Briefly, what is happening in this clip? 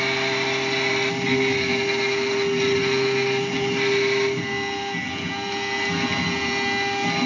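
Langmuir Systems MR-1 gantry CNC mill's spindle at 8,000 RPM driving an end mill through a full-width slot in aluminum: a steady pitched machining tone over the cutting noise.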